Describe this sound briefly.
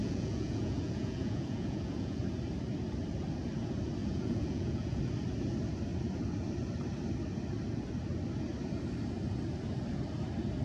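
Steady rushing noise of a fast-flowing river, even and unbroken with a deep low-end roar.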